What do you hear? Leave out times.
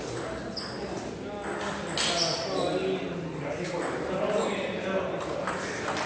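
Table tennis rally: the ball clicks off the bats and the table in short, uneven sharp hits, with voices talking in the hall.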